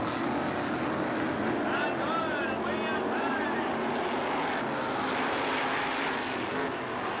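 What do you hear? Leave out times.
Several dirt-track modified race cars' engines running together as the field circles the track, loud and continuous. The engine pitch rises and falls as cars pass.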